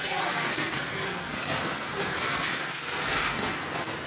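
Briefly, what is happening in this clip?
Boxing gloves thudding again and again as punches land, with voices in the background.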